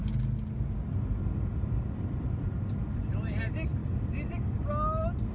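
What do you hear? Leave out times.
Steady low drone of a heavy truck's engine and road noise heard inside the cab while cruising on the highway.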